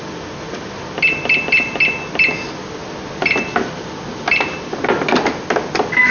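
Thermomix control panel beeping as its buttons are pressed: a quick run of five short beeps, then two single beeps about a second apart. Clicks from the machine's dial follow, and near the end a steady whine starts as the cooking programme begins.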